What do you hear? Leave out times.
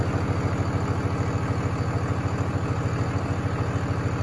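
Cummins diesel engine idling steadily, with an even, rapid run of firing pulses.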